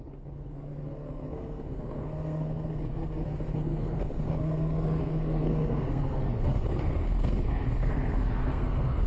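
Car engine and road noise heard from inside a moving car, a steady hum over a low rumble that grows steadily louder as the car speeds up to nearly 100 km/h.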